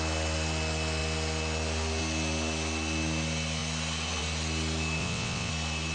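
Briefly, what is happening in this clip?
Electric FLEX dual-action polisher running steadily against car paint while cutting back an old repaint with compound: a low hum under a steady high whine.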